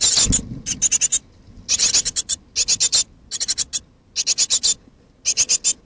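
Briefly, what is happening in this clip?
Tit nestlings begging inside a nest box: rapid, high-pitched calls in bursts with short pauses between.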